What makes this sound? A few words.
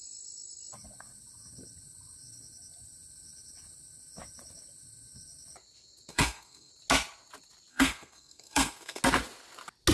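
chopping bamboo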